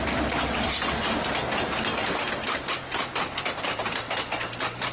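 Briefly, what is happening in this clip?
EMD F40PH diesel locomotive running as it comes close and passes.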